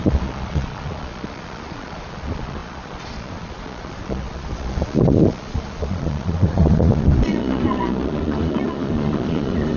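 Strong wind buffeting the microphone in a rough low rumble, with two heavy gusts about four and a half and six and a half seconds in, then a steadier blowing.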